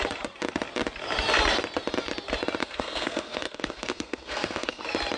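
Fireworks display going off in a rapid barrage: many sharp bangs and crackles every second, with no break.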